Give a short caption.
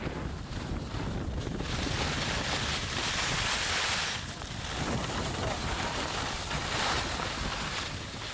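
Wind rushing over the action camera's microphone and skis hissing and scraping over the snow during a downhill run. The hiss swells and eases several times.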